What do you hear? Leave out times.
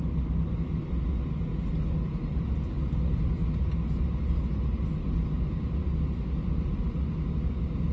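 Steady low rumble of an Airbus A320's jet engines at taxi power, heard inside the cabin while the airliner taxis, with no spool-up.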